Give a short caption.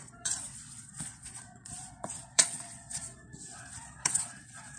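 Metal spoon clinking and scraping against a ceramic bowl while beating raw eggs into chopped moringa leaves, with irregular sharp clicks, a few of them loud. Chickens call in the background.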